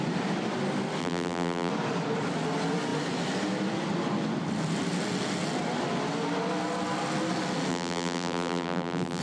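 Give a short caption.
Several demolition derby cars' engines revving hard at once, a loud unbroken din with pitches constantly rising and falling.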